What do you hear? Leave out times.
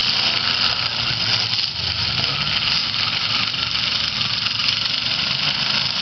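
Eight-cylinder demolition derby cars' engines revving hard with their wheels spinning as the cars shove against one another, a dense continuous engine noise that rises and falls in pitch.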